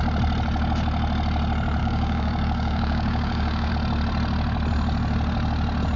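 Diesel engine of a lifted second-generation Dodge Ram pickup idling steadily, an even low rumble with a fine regular pulse.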